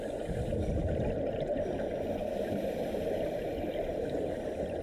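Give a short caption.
Muffled rushing and gurgling water noise with the highs cut off, typical of a camera in a waterproof housing recording underwater.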